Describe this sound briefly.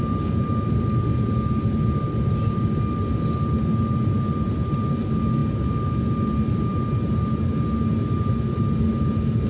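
Steady engine and airflow noise inside an airliner cabin in flight: a dense low rumble with a thin steady whine above it.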